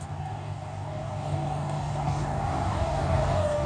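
A semi truck driving along the road, its hum growing steadily louder as it approaches.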